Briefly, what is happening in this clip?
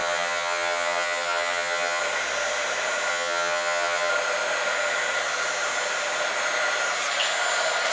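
Handheld craft heat tool running steadily, blowing hot air with a steady whir and hum of several tones.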